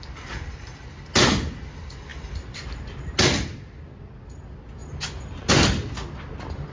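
Three gunshots at an indoor shooting range, about two seconds apart, each with a short echo off the range walls.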